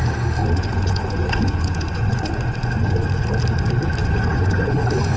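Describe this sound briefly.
Steady underwater motor hum from a boat engine heard through the water, under a haze of water noise with scattered faint clicks.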